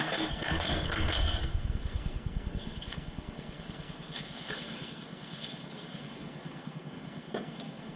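Quick run of sharp knocks, about seven in just over a second, as a steel canister is rapped against the paper on a wooden tabletop, then faint scattered taps and a single knock near the end as it is set down.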